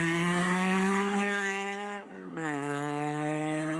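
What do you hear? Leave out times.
Renault Clio Sport rally car's engine at speed.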